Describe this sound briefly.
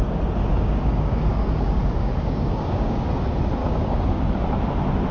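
Steady city road traffic: the continuous rumble of cars and other motor vehicles on a busy road.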